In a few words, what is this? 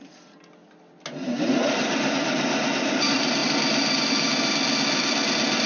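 bandsaw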